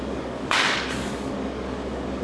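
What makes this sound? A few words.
baseball bat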